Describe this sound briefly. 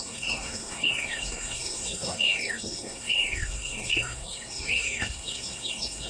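Birds chirping.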